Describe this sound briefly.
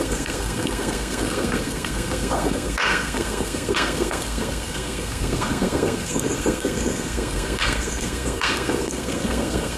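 Steady rain outside a window together with a crackling fireplace fire: a constant low rushing noise.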